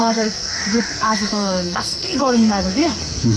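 Steady, high-pitched drone of insects, with a woman talking over it.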